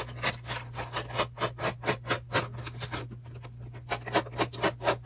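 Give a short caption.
Hobby knife blade cutting and scraping along duct tape laid over the edge of a painted polycarbonate RC car body.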